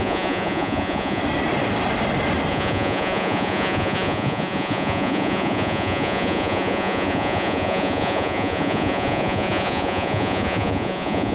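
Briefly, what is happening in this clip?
Freight train of auto rack cars rolling past at close range: a steady rumble of steel wheels on the rails with clickety-clack.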